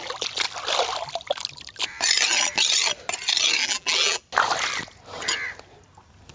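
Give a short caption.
Water splashing and sloshing as a snakehead fish is rinsed by hand in a pond.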